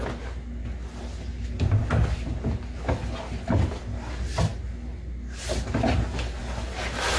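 Rubber door-opening weather strip of a Ford Explorer being pulled off its flange by hand: a few sharp knocks, then a rustling scrape as the seal comes free.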